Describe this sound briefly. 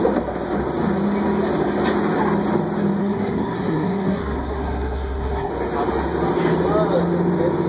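Crown Supercoach Series 2 school bus on the move, heard from inside the cabin: engine and drivetrain running.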